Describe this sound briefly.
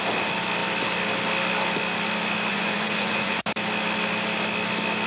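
Open air-to-ground radio channel from Apollo 10: steady static hiss with a constant low hum and faint steady tones.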